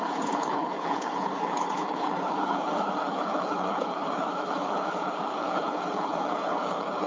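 Steady static hiss from the speaker of a RadioShack 12-795 multiband receiver, tuned off-station at the low end of the AM broadcast band. The hiss turns duller about two and a half seconds in as the tuning knob is turned.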